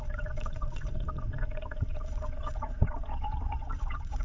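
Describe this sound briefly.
Water heard through an underwater action camera's housing: a steady rush with a heavy low rumble, a constant hum, and scattered crackles and clicks.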